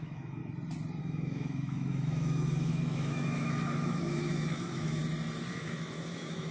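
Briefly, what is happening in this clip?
Street traffic.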